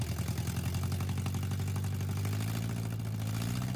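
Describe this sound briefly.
Rebuilt Volvo B20 inline four-cylinder engine with twin SU HS6 carburettors running on its first start, with no exhaust pipes fitted.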